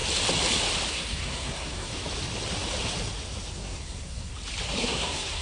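Ocean waves washing onto a shore, fading in at the start. The hiss swells and ebbs, with a new wave surging in near the end.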